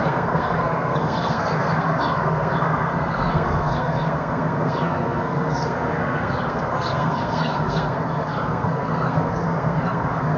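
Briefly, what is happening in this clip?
Birds calling and chirping, many short high calls following one another, over a steady low rumble and hum.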